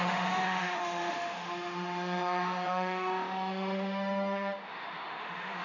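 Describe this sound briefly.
Renault Clio hillclimb race car's four-cylinder engine at full throttle, revving up through the gears. Each time the pitch climbs, it drops back as the driver shifts up, over several passes.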